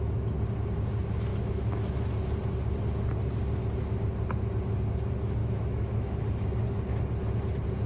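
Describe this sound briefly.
Caterpillar C13 ACERT diesel engine of a NABI 416.15 transit bus running steadily, heard inside the cabin from a rear seat as a constant low rumble with a steady hum.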